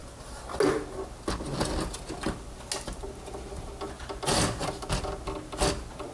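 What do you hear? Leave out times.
An M&S intercom head unit's panel being handled and lowered from its wall box: a few knocks and clicks with some rustling of wires.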